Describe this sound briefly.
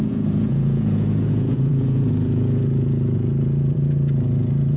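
Benelli 302S's parallel-twin engine idling steadily through a Yoshimura carbon slip-on exhaust while warming up after a cold start, heard close to the muffler.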